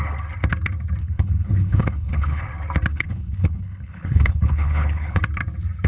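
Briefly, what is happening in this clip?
A Sykes single scull under way with oars, heard from a GoPro mounted on the rigger: a heavy, steady low rumble of water and wind on the camera, with frequent clicks and knocks from the oars and rigging.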